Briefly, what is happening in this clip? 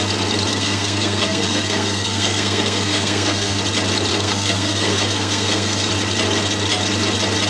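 Boxford metal lathe running steadily, a constant hum with a thin high whine, while a carbide insert tool takes a cut on a small aluminium bar.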